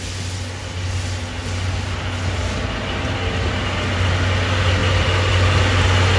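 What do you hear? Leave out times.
Diesel locomotive engine running with a deep steady drone as it moves a train of passenger coaches past, with the rolling noise of the wheels on the rails.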